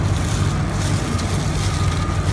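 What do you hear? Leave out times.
Steady low hum of a rolled-ice-cream machine's refrigeration unit running under the cold plate.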